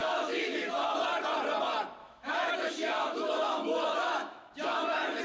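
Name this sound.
group recitation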